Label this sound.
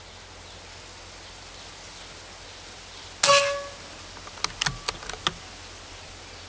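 air rifle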